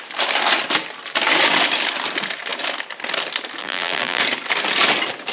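Plastic parts bags crinkling and rustling as they are handled and opened.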